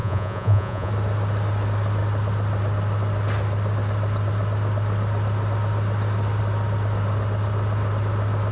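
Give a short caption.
Small crawler dozer's diesel engine running at a steady speed as the machine pushes snow with its blade, a constant low drone heard close up from the operator's seat.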